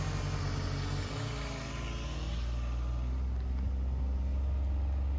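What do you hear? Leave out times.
An engine running.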